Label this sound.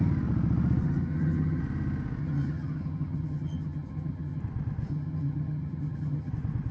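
motorcycle engine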